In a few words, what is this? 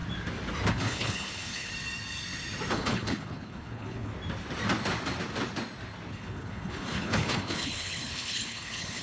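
freight train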